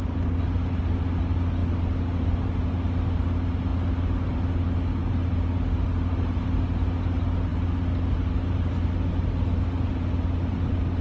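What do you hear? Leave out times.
Steady in-cabin drone of a diesel car cruising at motorway speed: a constant low engine hum blended with tyre and road noise, unchanging in pitch and level.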